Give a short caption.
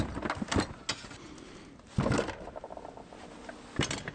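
Metal tools, buckets and jacks being loaded into a car's cargo area, clanking and clinking irregularly as they are set down.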